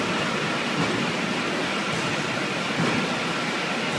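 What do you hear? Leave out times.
Steady, loud noise of a running beer bottling line: glass bottles moving along conveyors and the machines working, an even din with a faint steady whine.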